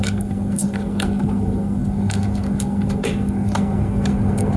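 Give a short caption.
Scattered small clicks and taps of a black plastic prying tool and cable connectors being pressed and seated on a MacBook Pro logic board, with a few soft handling bumps, over a steady low hum.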